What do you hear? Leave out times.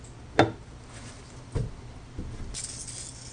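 Small metal toy-motor parts clinking against a glass jar as they are handled and set into rust remover.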